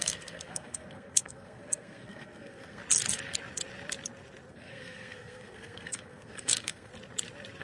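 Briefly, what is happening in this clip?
NIU KQi2 electric scooter riding along a paved path: a faint steady motor whine that wavers slightly in pitch, under tyre and wind noise.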